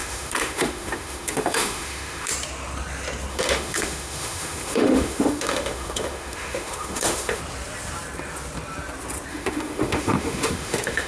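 Plastic parts of a Pureit Classic water purifier clicking and knocking together as the unit is reassembled after a kit change: a dozen or so irregular short clicks, the loudest knock about five seconds in.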